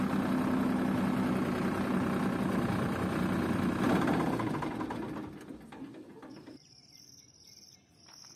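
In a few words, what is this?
insect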